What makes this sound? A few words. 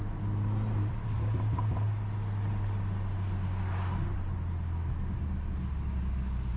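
car engine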